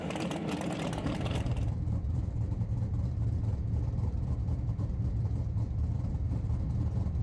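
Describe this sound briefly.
A Pro Mod 1967 Mustang drag car's V8 running at a steady speed, without revving.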